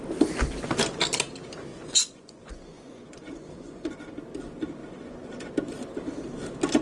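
Light metallic clicks and clinks of small screws and hardware being handled on a metal amplifier cabinet, busiest in the first two seconds and ending in a sharp click about two seconds in, then only a few soft ticks.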